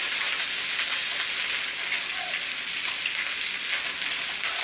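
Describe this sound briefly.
Marinated chicken thighs sizzling on an electric tabletop grill: a steady frying hiss with many small crackles and pops.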